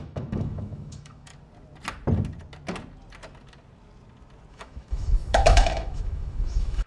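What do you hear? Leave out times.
A wooden front door being shut and locked: a run of knocks and thuds from the door and its lock.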